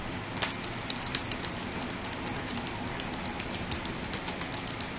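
Typing on a Logitech MX Keys wireless keyboard, with its low-profile scissor-switch keys: a fast run of quiet key clicks starting about half a second in, over a low steady hiss.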